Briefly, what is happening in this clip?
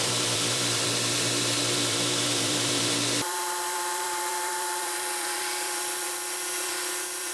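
Knife-making belt grinder running steadily while a knife blade's bevels are ground against the abrasive belt.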